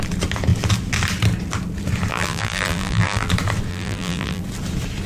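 Kraft-paper bubble mailer (Uline economy bubble mailer) crinkling and crackling as hands handle and press on it, with dense sharp crackles for the first three and a half seconds, then fainter rustling near the end.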